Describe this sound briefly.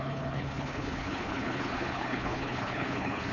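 Heavy multi-axle mobile missile launcher's engine running steadily as the vehicle drives.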